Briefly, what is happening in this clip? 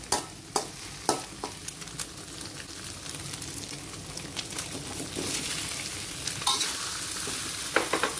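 Metal spatula scraping and tapping against a metal wok while egg, shrimp and angled gourd sizzle in hot oil.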